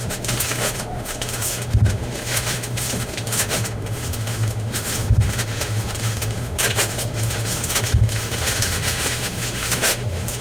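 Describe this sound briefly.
Plastic trading-card pack wrappers crinkling and tearing as 2015 Bowman Baseball packs are ripped open, with cards rustling as they are handled.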